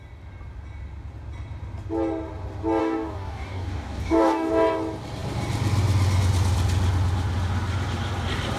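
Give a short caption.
A freight train passing close by, led by Norfolk Southern and BNSF diesel locomotives.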